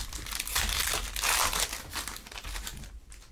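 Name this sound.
foil wrapper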